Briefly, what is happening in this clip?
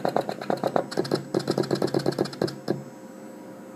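Pneumatics of a Seeburg Model K player-piano stack working one after another and clacking. A few single clacks come first.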